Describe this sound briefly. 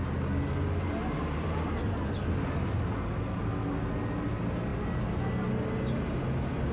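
City bus engine running under way, heard from inside the crowded cabin. Its low drone shifts in pitch, with a thin whine that rises and falls a couple of times.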